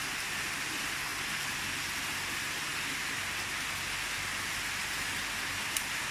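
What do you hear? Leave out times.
Water spraying from a hose nozzle onto the water in a koi bowl: a steady, unchanging hiss and patter.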